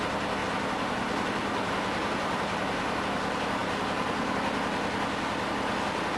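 Boat engine running steadily: a constant drone with a low, even hum and no change in pitch or level.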